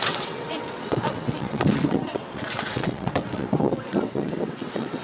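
Sharp slaps of hands striking a volleyball during a beach volleyball rally: one crisp hit about a third of half a second in, two more a little after half a second in, and another near the end. Indistinct voices fill the gaps between the hits.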